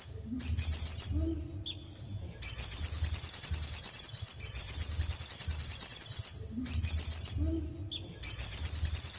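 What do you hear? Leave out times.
Male olive-backed sunbird singing.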